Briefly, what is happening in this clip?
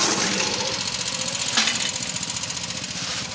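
Small single-cylinder engine of a mobile concrete block-making machine running steadily, with the machine's clatter and rattle.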